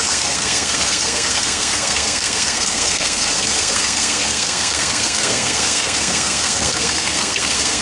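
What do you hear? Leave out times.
Water from a tiered stone fountain splashing steadily: thin jets and overflow from the upper basin falling into the pool below.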